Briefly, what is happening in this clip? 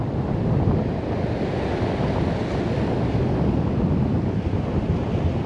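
Rough sea surf breaking and washing up the shore in a steady rush, with wind buffeting the microphone.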